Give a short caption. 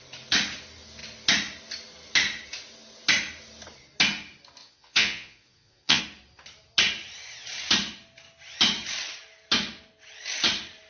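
Cylinder-honing machine polishing a tractor engine's cylinder sleeve.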